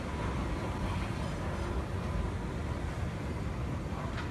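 Central–Mid-Levels outdoor escalator running: a steady low mechanical rumble of the moving steps and drive.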